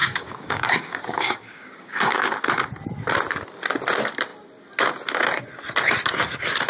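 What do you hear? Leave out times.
Plastic cat track toy clattering and rattling irregularly as a dog noses and paws at it, knocking the toy and the ball inside it around on the carpet.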